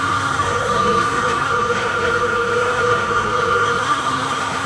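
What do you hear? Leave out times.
Homemade CNC lathe running and turning a Morse taper on a metal bar under flood coolant: a steady machine whine of several held tones over a hiss of coolant and cutting.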